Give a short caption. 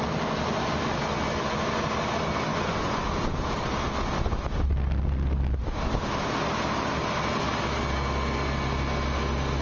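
Lennox heat pump outdoor unit running: its four-blade condenser fan turns with a steady rush of air over an even machine hum.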